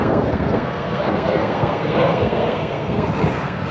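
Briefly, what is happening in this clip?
Jet airliner flying overhead.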